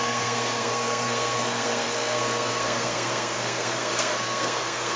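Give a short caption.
Steady mechanical whir and hum from the running distilling rig's equipment.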